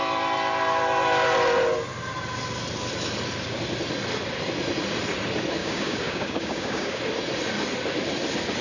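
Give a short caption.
Freight train locomotive horn sounding a short blast.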